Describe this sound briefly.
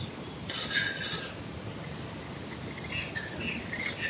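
Large tailoring scissors cutting blouse fabric: quiet snips and rustles of the blades through the cloth.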